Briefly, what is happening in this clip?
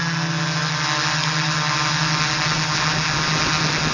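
Multirotor drone's electric motors and propellers whining as it flies, several motor pitches rising and falling against one another.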